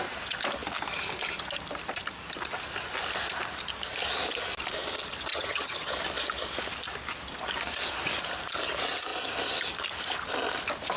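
Several people eating noodle soup: slurping noodles and chewing, with chopsticks and spoons clicking and scraping against porcelain bowls. There are many small scattered clicks and a louder stretch of slurping about eight and a half seconds in.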